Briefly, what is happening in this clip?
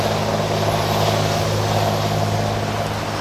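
A vessel's engine running at steady speed: a low, even drone with several constant tones, over the wash of water and wind.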